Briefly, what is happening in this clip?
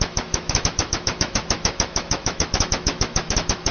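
Ussuri bat echolocation calls made audible.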